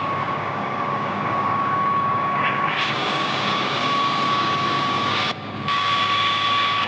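Engine-driven fire pump running steadily with a whine, while the hose jet hisses onto the smouldering hay. A higher hiss joins about three seconds in and cuts in and out abruptly near the end.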